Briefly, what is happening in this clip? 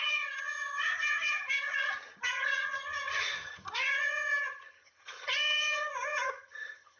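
Domestic cat meowing repeatedly, about six loud, drawn-out meows that bend in pitch, greeting its owner and asking to be stroked. A few clicks and knocks come before the first meow.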